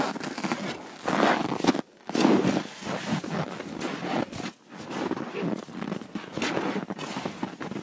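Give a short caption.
Packed snow crunching and scraping as it is dug away by gloved hands, in irregular crunches and scrapes.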